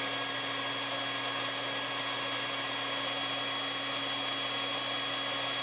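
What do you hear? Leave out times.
Electric blower running steadily, a constant motor whine over rushing air, drawing wood gas through the gasifier and out the flare pipe.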